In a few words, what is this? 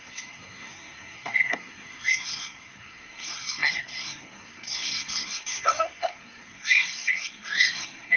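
lovebird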